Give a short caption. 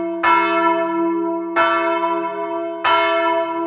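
Swinging church bell ringing in an even peal.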